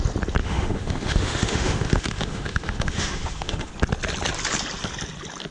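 A hooked bass thrashing and splashing at the water's surface as it is played in beside a jon boat and netted, in irregular sloshing splashes that die down near the end.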